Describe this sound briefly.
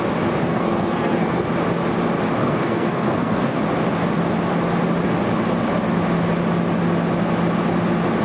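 Fruit-processing plant machinery running with a loud, steady drone and a constant hum.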